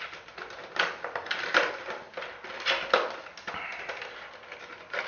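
Hard plastic toy truck being handled and its chassis worked loose from the body: irregular clicks, creaks and scrapes of plastic on plastic, the sharpest about a half, one and a half and two and a half seconds in, with another few near the end.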